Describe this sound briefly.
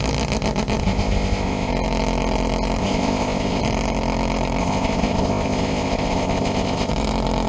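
Mazda 787B race car's four-rotor rotary engine idling steadily and loudly.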